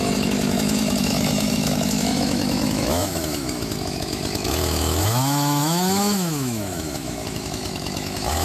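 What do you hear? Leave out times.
Gas chainsaw idling.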